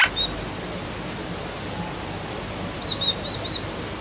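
A brief, high-pitched squeaky call at the very start, then near quiet. Near the end come four faint, quick, high chirps like a small bird.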